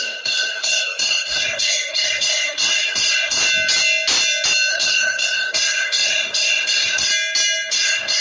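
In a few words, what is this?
bell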